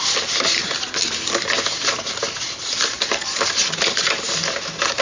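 Paper prop-money bills rustling and flicking faintly as they are counted out by hand, a scatter of short crisp ticks.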